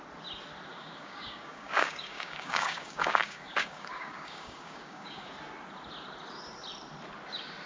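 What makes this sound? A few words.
footsteps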